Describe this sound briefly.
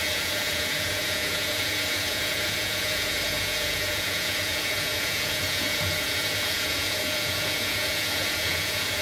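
Front-loading washing machine on its final rinse cycle: a steady whirring hiss from the machine and water in the drum.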